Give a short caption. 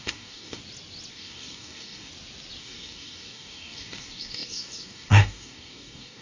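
Birds chirping faintly in the background.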